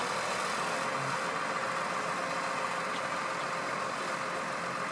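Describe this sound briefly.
Motor grader's diesel engine running steadily.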